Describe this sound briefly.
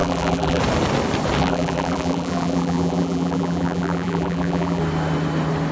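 Airboat engine and caged propeller running steadily at cruising speed.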